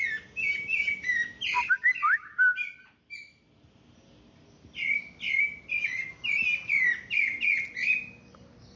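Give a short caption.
Pale-breasted thrush (sabiá-barranqueira) singing: three phrases of quick, repeated whistled notes that jump up and down in pitch.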